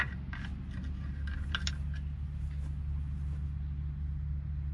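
A few light metallic clicks of an adjustable wrench on the transmission cooler line fittings, in the first two seconds. Under them runs a steady low hum.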